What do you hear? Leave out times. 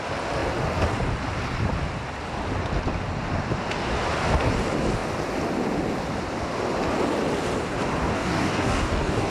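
Whitewater rapids rushing loudly and steadily around a kayak, heard close to the water surface, with spray splashing over the camera.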